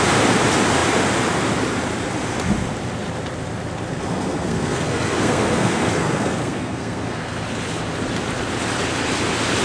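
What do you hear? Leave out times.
Wind rushing over the microphone together with the wash of choppy sea, an even noisy roar that swells and eases in slow surges.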